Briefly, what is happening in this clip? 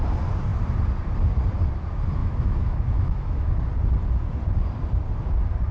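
Steady road noise of a car driving along a highway, a constant deep rumble with tyre and wind hiss over it.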